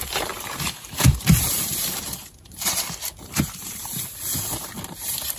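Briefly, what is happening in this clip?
Paper rustling and crinkling as sheets are handled and sorted, with a few light knocks.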